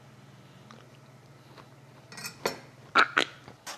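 A low steady hum, then from about halfway in a string of light rustles and several sharp clicks and knocks, including the flip lid of a kitchen trash can being opened.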